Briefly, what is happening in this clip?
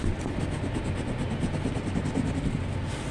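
Yellow crayon scratching across paper in quick back-and-forth strokes while colouring in a drawing.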